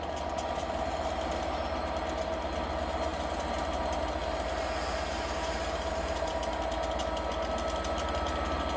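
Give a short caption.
Class 67 diesel locomotive's two-stroke V12 engine running as it draws slowly closer, a steady rumble with a sustained whine that grows gradually louder.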